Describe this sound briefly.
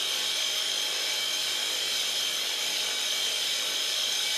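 Traxxas electric RC car at high speed, heard from on board: a steady high whine from the motor and drivetrain over tyre and wind noise.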